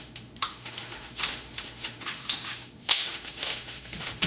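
Irregular metallic clicks and clacks of a Beretta 92S pistol and its magazines being handled and set down on a glass counter, with paper rustling between them.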